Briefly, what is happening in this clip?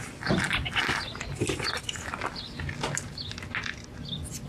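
Plastic speaker adapter ring being worked with pliers, its unneeded mounting tabs cut and snapped off: an irregular run of clicks and sharp snaps with short high squeaks of plastic.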